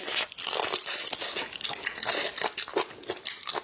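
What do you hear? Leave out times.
Close-miked eating sounds: a person biting and chewing braised pig's trotter, with many short clicks and smacks in quick succession.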